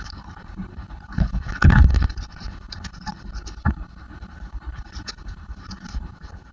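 Young peregrine falcons moving about a nest box floored with gravel and plucked feathers: scattered light scratches and taps. A louder burst of thumping and rustling comes about one and a half seconds in, and a single knock follows a couple of seconds later.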